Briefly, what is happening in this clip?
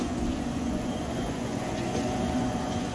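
Loud, steady rushing drone of machinery at a parked airliner's jet bridge, with a low hum.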